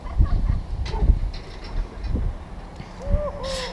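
Wind noise rumbling on the microphone high on an exposed chimney top, with a few faint knocks. Near the end comes a short hooting call from a person's voice, its pitch rising and falling a few times.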